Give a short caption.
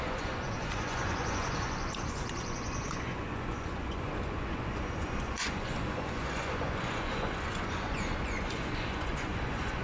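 Someone eating with a metal spoon from a plate: a few short sharp clicks.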